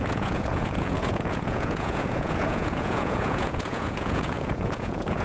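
Wind buffeting the camera microphone: a loud, low rumbling rush that rises and falls with the gusts.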